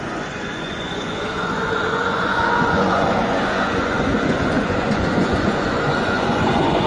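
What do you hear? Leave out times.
A rail vehicle, likely a city tram, passing close by on the street.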